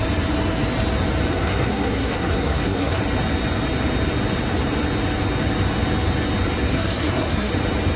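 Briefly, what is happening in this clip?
Takamaz X-15 CNC lathe running a turning program with its spindle at about 1000 rpm: a steady machine hum and hiss with a faint steady high whine.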